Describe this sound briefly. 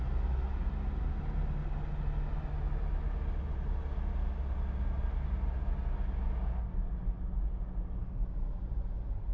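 Car towing a caravan, heard from inside the cab while driving through town: a steady engine drone under constant road and tyre noise.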